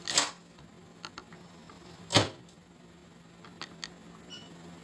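A countertop microwave oven being handled: a short clatter about a third of a second in, then one sharp knock a little before halfway, the loudest sound, followed by light clicks of its keypad buttons and two faint short beeps near the end, over a steady low hum.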